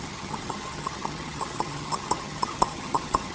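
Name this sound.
clicking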